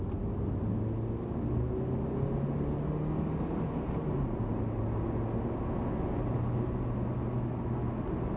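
Honda Civic engine and tyre noise heard from inside the cabin under acceleration: the engine pitch climbs for about five seconds, drops sharply at a gear change, then holds steady at a lower pitch.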